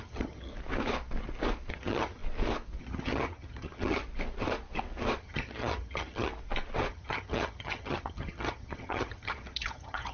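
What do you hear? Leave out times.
Close-miked crunching and chewing of chocolate cookies, rapid crisp crackles one after another.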